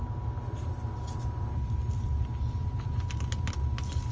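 Clear plastic zip-top bag of cut hot dog chunks being handled and squeezed, with a few short crinkles and clicks, over a steady low hum.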